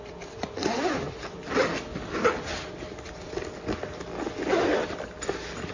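Zipper on a fabric pouch being pulled open in several short strokes, with light handling of the pouch.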